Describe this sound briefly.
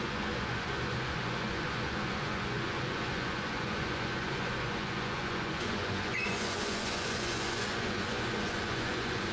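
Steady hum of a commercial kitchen's ventilation fan, with a few faint light ticks.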